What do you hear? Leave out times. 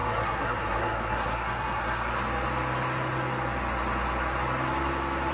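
An engine running steadily at a near-constant speed.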